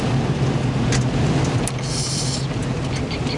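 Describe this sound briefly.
Car driving on a gravel road, heard from inside the cabin: a steady drone of engine and tyres with a low hum, and scattered faint ticks.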